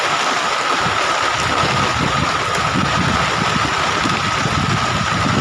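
Wind gusting against the microphone over a steady hiss, with a thin high tone held throughout.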